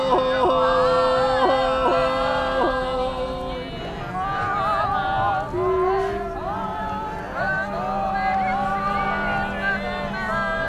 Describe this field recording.
final of the Tempeltofu performance